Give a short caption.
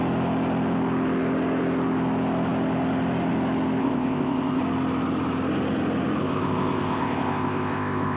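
Tractor-driven canola thresher running at a steady speed: a constant machine drone from the engine and the spinning drum, pulleys and belts.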